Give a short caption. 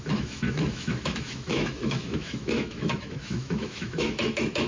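Metal ladle knocking and scraping against an iron wok, with sizzling underneath, as chicken and shredded negi are stir-fried in seasoning oil over high heat.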